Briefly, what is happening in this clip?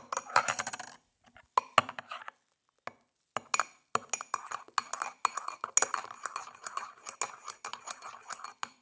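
Spoon stirring coffee in a mug: irregular runs of clinking and scraping against the mug's sides, with short pauses between them.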